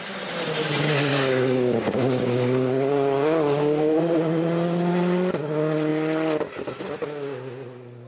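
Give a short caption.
Rally car engines at hard throttle, pitch climbing and dropping with each gear change and lift: a BMW E30 rally car accelerates away.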